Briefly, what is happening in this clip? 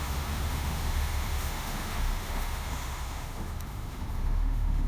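Truck cab interior on the move: a steady low engine drone with tyre and road noise.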